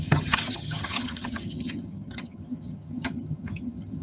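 Paper rustling as hands slide over and turn a planner page, busiest in the first second and a half, followed by a couple of light ticks.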